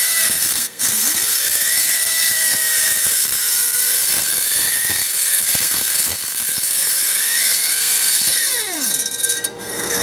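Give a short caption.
Air-powered crack cleaner's spinning wheel grinding along a crack in concrete, its motor whining with a pitch that wavers under load.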